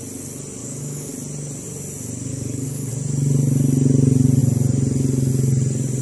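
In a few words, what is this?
vehicle engine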